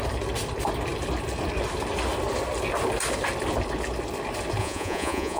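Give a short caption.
Sugar syrup bubbling at a boil in a pot.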